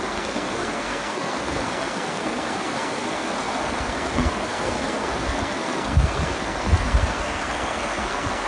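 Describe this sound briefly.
Shallow mountain stream rushing over a stony bed.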